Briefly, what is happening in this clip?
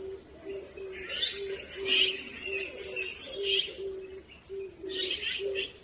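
Outdoor nature ambience: a steady, high-pitched chorus of insects.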